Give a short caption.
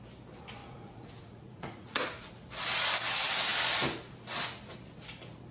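Scraping of a hand tool and glass against the edge of an insulated glass unit. It comes in short rasping strokes.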